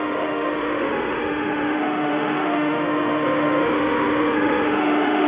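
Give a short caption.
Steady hiss with a constant low electrical hum, slowly getting a little louder: the background noise of an old videotaped television broadcast.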